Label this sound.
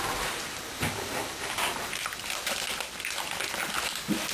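snack bag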